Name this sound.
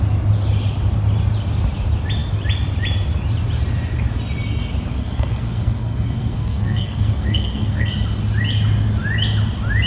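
songbird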